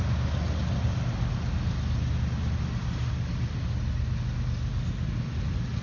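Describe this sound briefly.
Double-stack intermodal freight train rolling past: a steady low rumble of the cars' wheels on the rails.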